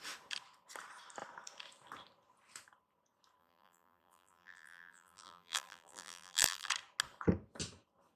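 Two young kittens tussling and nibbling at each other on a fleece blanket: close rustling with small wet crackles and clicks, a few sharper clicks bunched in the later part.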